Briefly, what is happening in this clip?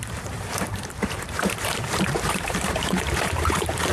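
Thin sheet ice on a puddle cracking and crunching under a boot: a string of sharp snaps at irregular intervals, over a low steady rumble.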